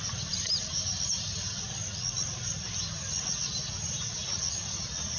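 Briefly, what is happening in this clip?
Steady high-pitched drone of insects with a low rumble underneath.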